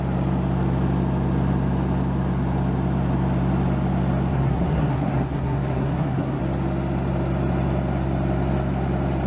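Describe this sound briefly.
The Hercules 7.8-litre six-cylinder turbo diesel of a 1987 White 2-155 tractor running at idle.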